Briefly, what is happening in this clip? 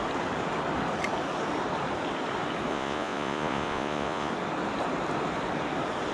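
River water flowing steadily, a continuous even rush.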